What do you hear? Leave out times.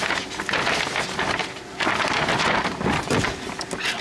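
Loud rustling and crinkling close to the microphone in irregular surges, as a paper gift bag and box are handled.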